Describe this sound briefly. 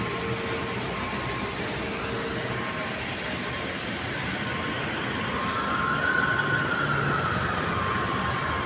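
Steady city street traffic noise: vehicle engines running and passing.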